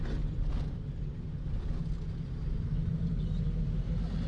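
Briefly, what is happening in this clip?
An old Renault 4's engine and road noise heard from inside the cabin while it is driven, a steady low rumble.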